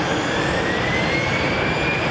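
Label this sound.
jet engine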